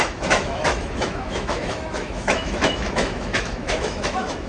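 Train wheels clicking over rail joints as a passenger car rolls along, a quick uneven run of clacks over a low rumble.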